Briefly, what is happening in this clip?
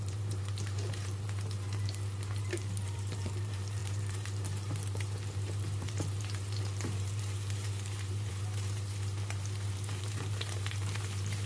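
Beaten eggs frying in hot sunflower oil in a pan: a steady sizzle full of small crackles and pops, with a utensil stirring and scraping them. A steady low hum runs underneath.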